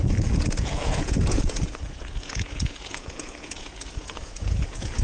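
Mountain bike rattling and thumping over a rough dirt trail, with irregular knocks from the frame and suspension and a low rumble. It eases off in the middle and picks up again near the end.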